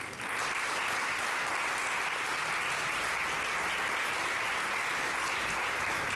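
Audience applauding, building about half a second in and holding steady before dying away at the end.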